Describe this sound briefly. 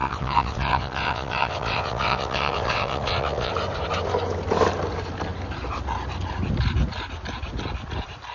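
English bulldog panting quickly and rhythmically while riding a skateboard, over the low rumble of the board's wheels rolling on asphalt.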